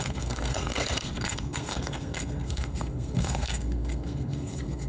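Foil trading-card pack torn open and crinkled in plastic-gloved hands: a quick run of sharp crackles over the first two seconds or so, then quieter rustling as the cards come out, with one more short crinkle about three and a half seconds in.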